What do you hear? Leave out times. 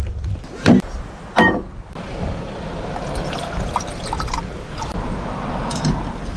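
Three sharp knocks of gear being set down on a wooden picnic table.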